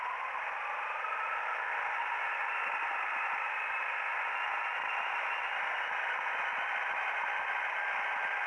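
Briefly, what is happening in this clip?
Honda CRF250L's single-cylinder four-stroke engine running under way on a bumpy dirt track. It sounds thin and narrow, with the lows and highs missing, its pitch drifting slowly up and down with the throttle, and small knocks from the rough ground.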